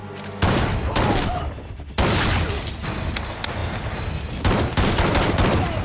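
Rapid gunfire in a film shootout, starting abruptly under half a second in and coming in dense bursts of shots with brief lulls between them.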